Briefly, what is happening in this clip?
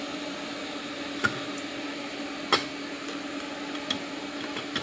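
AC TIG welding arc on 16-gauge aluminum tube, buzzing steadily.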